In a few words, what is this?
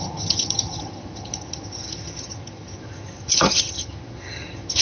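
model parts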